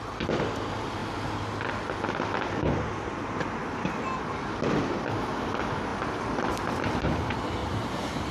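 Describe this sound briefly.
Aerial fireworks bursting: a run of irregular sharp bangs and crackles over a steady background hiss.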